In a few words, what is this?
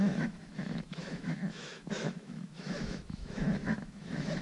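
footsteps in snow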